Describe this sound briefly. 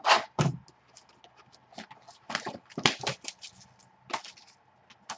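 Foil trading-card pack wrappers crinkling and tearing as hands open packs and handle cards, in irregular short rustles and clicks.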